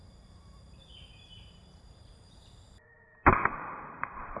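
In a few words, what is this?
air rifle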